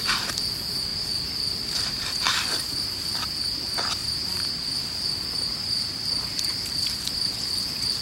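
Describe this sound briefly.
Crickets trilling steadily in a high, evenly pulsing chirr. Over them come scattered knocks of a steel cleaver cutting raw meat against a wooden cutting board, a few of them louder.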